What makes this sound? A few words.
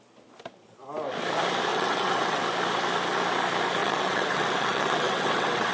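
food processor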